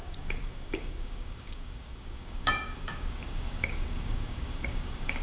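Kitchen utensils in food preparation: scattered light clicks and taps, with one ringing clink about three seconds in, over a steady low rumble.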